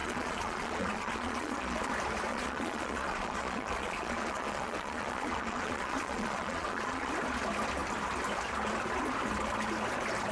Beselich Niedertiefenbach, Brückenstr. - creek at bridge
sound of the little creek Tiefenbach, which gave this village its name, at nighttime. the creek is not in a good condition. the water is polluted and smells bad.
Beselich, Germany, 2 June, 23:30